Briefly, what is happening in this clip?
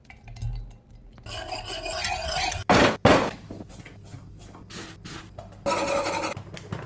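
A run of kitchen sounds: pots and metal utensils clinking and knocking.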